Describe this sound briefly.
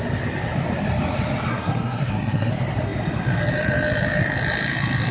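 Mixed road traffic at a bend: small motorcycle engines and car engines running as they pass, over a steady low engine rumble.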